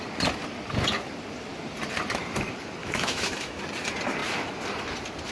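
A few faint, brief calls from caged Eurasian siskins, scattered over the seconds.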